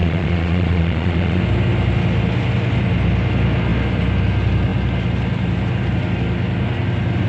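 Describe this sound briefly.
Boat engine running, a steady low hum that does not change.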